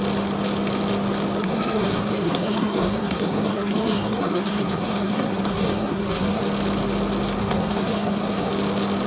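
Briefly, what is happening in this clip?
A steady machine hum, with faint, irregular light scratching from a blade scraping the enamel insulation off a fine wire to bare a spot of copper.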